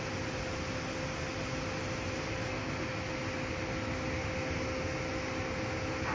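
Steady machinery hum with one constant mid-pitched tone, and two faint brief ticks about two to two and a half seconds in.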